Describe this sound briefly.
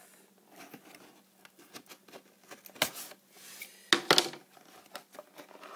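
Cardboard CPU retail box being opened and unpacked by hand: irregular taps, knocks and rustles of cardboard and paper.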